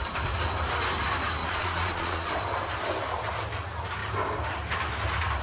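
Mine-train roller coaster running along its track, heard from on board: a steady rumble and clatter of the wheels on the rails with a low hum underneath.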